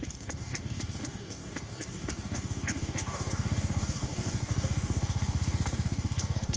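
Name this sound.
engine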